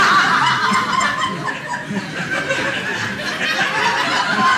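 Audience in a hall laughing loudly and continuously at a comic stage moment.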